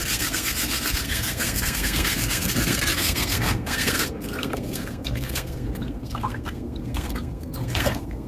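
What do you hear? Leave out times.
220-grit sandpaper wet-sanding a curved white piece, rubbed back and forth in quick strokes.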